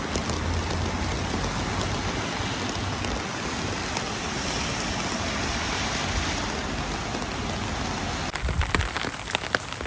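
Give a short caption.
Steady rain falling.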